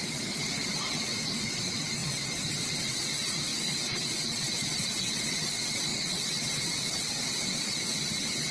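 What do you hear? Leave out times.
Steady outdoor insect chorus: a continuous high-pitched drone with a fainter, lower steady tone beneath it.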